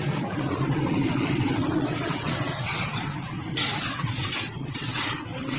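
An engine runs steadily. In the second half, shovels scrape into a heap of crushed stone about four times.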